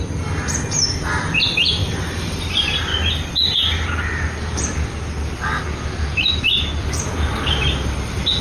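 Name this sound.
bulbul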